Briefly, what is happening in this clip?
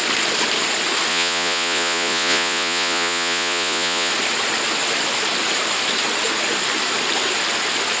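Mountain stream rushing steadily.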